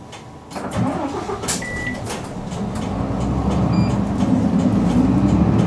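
City bus diesel engine pulling away from a stop, heard from inside the bus. Its note climbs steadily in pitch and loudness from about three seconds in as the bus accelerates. A short beep sounds about two seconds in, among scattered clicks and knocks.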